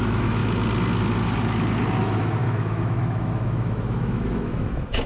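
Ford farm tractor's diesel engine running steadily, heard close up. About five seconds in there is a sharp knock, after which the engine sounds quieter and duller.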